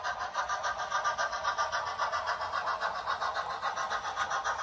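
Model freight train hauled by a steam locomotive running past on sectional track, making a steady, fast, even rhythmic clatter.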